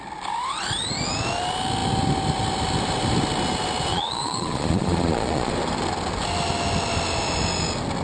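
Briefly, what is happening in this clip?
Whine of an Axial Exo RC buggy's Tekin 4600 kV four-pole brushless motor, heard from on the car. It rises in pitch as the car speeds up and falls as it slows, several times, over the rushing noise of its tyres on pavement and gravel.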